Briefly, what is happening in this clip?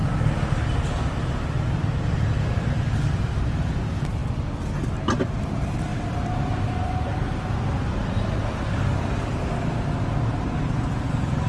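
Steady low rumble of road traffic.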